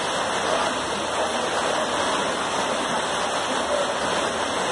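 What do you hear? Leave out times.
Water gushing through a canal lock gate into the lock chamber, as the lock fills with the paddles open. The churning white water makes a loud, steady rush.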